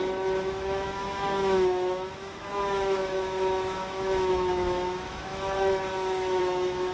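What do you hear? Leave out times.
Claas Jaguar forage harvester and a tractor-drawn Krone baler-wrapper working together, chopping grass and baling it. The machinery gives a steady high whine that sags in pitch briefly several times.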